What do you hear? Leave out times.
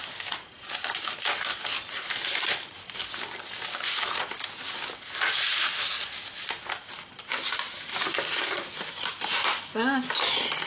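Paper pages and tucked paper inserts of a thick handmade journal rustling and crinkling as they are turned, lifted and slid out. The sound is an irregular run of scrapes and flutters.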